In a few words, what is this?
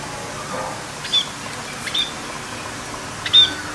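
budgerigar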